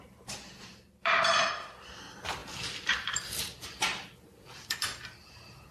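Steel parts and tools clanking and clinking against a milling machine table while a workpiece is clamped and blocks are set in place: a few light knocks, a sharp ringing clank about a second in, then several lighter clinks.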